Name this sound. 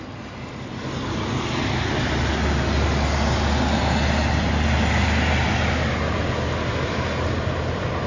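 utility vehicle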